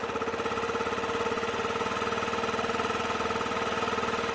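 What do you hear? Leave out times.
Yamaha Vino SA37J scooter's 50 cc single-cylinder four-stroke engine idling steadily with an even, fast pulsing beat. The seller describes the engine as being in good condition.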